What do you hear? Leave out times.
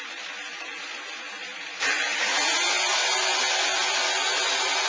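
Countertop blender running, blending pine nuts, coconut water and lemon juice into a creamy sauce.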